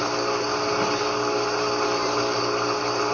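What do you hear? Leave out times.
GE 15 kg top-load washing machine running its spin cycle: a steady motor-and-drum hum with no knocking of the tub against the cabinet sides, the tub now re-centred after the repair.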